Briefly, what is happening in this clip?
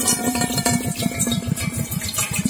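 Tender coconut water pouring in a stream from a hole in the coconut into a stainless steel pot.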